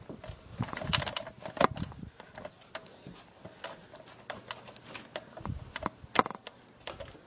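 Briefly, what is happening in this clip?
Scattered knocks, clicks and rustles of a phone being carried and handled on the move.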